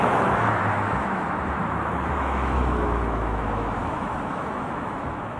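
Street traffic passing by: tyre and engine noise that swells at the start and slowly fades away, with a deeper low rumble of a passing vehicle in the middle.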